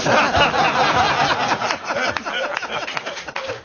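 Several people laughing and talking over one another, the laughter dying down toward the end.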